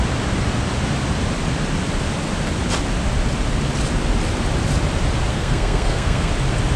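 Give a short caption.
Steady rush of a fast-flowing rocky creek.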